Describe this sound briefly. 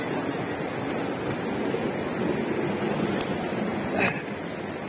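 River water rushing among boulders as a steady noise.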